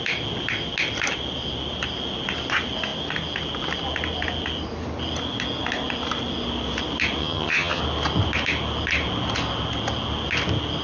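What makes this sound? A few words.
remote-control car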